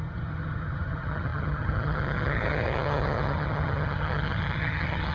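Jeep Cherokee XJ's engine running with a steady low hum as it rolls up to a stop, while cars pass across in front: their tyre noise swells to a peak about three seconds in and again near the end.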